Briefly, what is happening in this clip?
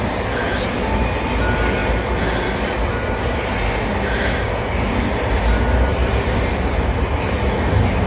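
Steady high-pitched trilling of insects.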